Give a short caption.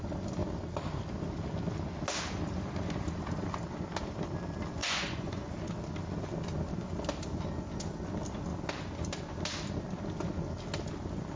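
Logs burning on a fireplace grate: a steady low rush of the flames under frequent small crackles and pops.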